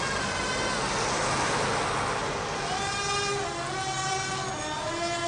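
A siren wailing over steady road-traffic rumble, with vehicle horns sounding.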